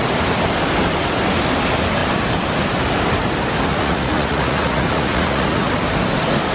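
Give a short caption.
Loud, steady rush of water from Screw Auger Falls, the Bear River pouring over and through granite ledges and potholes.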